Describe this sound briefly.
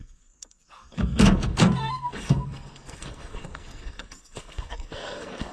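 A vehicle door being opened and the camera being handled as the camera operator gets out, with several thumps and knocks.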